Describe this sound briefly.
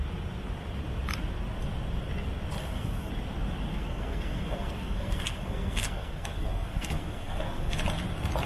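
Night city street ambience: a steady low rumble of traffic with scattered sharp clicks and taps.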